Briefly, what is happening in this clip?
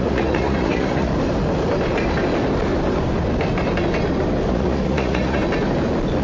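Covered hopper cars of a long CSX grain train rolling past close by: a loud, steady rumble with the clickety-clack of wheels over the rail joints.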